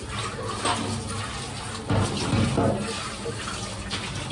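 Steel utensils being washed by hand in a kitchen sink, knocking and clinking against each other and the sink, with a quick run of three sharp clanks about two seconds in.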